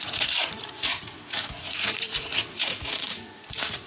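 A small plastic toy capsule and its peeled-off wrapper handled in the fingers: a run of sharp plastic clicks and crinkly rustles, densest about three seconds in.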